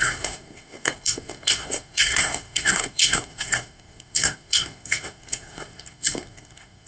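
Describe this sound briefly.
Close-up chewing and crunching of a Toxic Waste sour hard candy.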